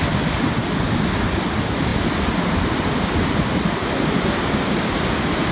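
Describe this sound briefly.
Ocean surf breaking and washing ashore.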